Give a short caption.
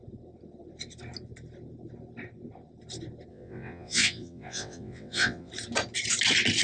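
Hands rubbing and smoothing paper against chipboard.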